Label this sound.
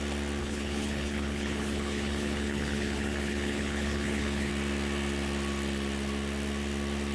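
lawn mower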